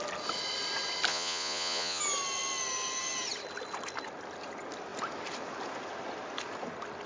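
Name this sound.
electric fishing reel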